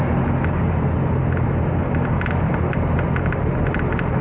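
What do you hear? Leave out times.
Diesel engine of a harbour boat running steadily at a constant low drone, with scattered light ticks of water slapping on the hull.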